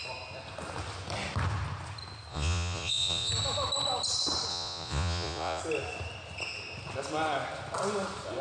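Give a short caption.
A basketball bouncing repeatedly on the court during half-court play, with players' voices calling out in the background.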